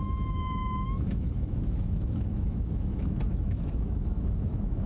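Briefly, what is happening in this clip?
Cabin of a Boeing 737 on landing.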